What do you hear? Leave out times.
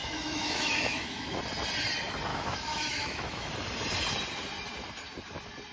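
Norfolk Southern double-stack intermodal train rolling past at track level.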